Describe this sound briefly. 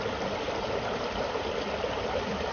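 River water flowing fast over rocks in a shallow riffle, a steady, even rushing with no pauses.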